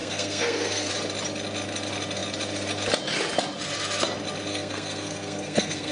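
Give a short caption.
Fiberglass-mesh taping machine for corner profiles with an automatic profile feeder, running.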